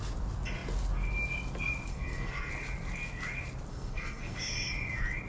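High, wavering animal calls that come and go for several seconds, over a steady low rumble.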